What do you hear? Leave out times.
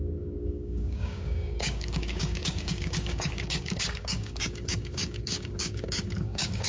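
Hand spray bottle pumped rapidly, misting the enclosure so the lizards can drink.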